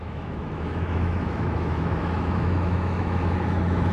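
LAV III armoured vehicle's diesel engine running as it drives past, a steady low drone over a rushing noise that grows louder through the first second and then holds steady.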